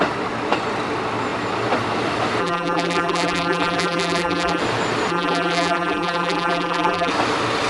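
Diesel railcar engine idling steadily at a station platform, with a few light clicks in the first two seconds.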